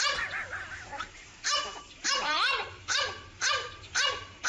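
French bulldog puppy barking in a string of short, high yelps, about seven of them, several rising in pitch.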